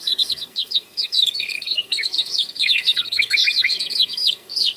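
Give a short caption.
A brood of young chicks peeping continuously, many short, high, downward-sliding peeps overlapping in a dense chorus.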